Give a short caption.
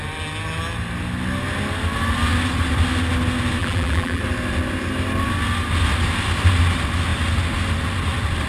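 Motorcycle engines running at road speed, their pitch rising and falling as the riders open and close the throttle through the bends, over a steady rush of wind and road noise.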